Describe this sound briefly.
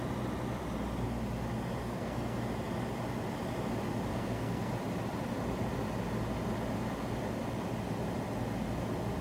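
Cessna F152's four-cylinder air-cooled engine and propeller droning steadily in flight, heard inside the cabin.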